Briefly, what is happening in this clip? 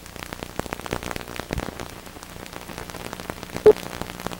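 Crackle and hiss of an old film soundtrack running over blank leader, with a few sharp pops and a faint steady hum.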